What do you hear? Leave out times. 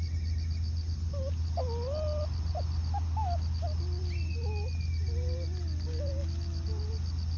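Raccoon dog kits whining.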